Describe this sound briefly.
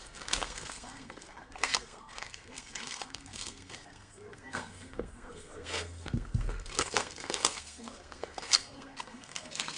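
Plastic wrapping and foil trading-card packs crinkling and tearing as a sealed card box is opened by hand and its packs pulled out: a run of irregular crackles and snaps.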